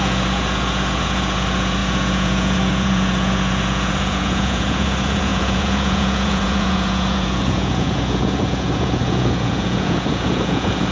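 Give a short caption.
Jeep engine running at a steady hum while riding along a road.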